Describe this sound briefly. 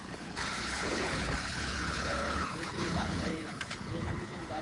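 Motorcycle engine running while the bike is ridden along the road, with wind noise rumbling on the microphone.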